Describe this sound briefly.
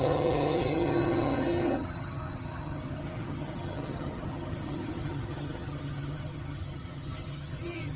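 CSX freight locomotive sounding its horn for a grade crossing: four loud blasts, the first and last the longest, over the steady low rumble of the approaching train.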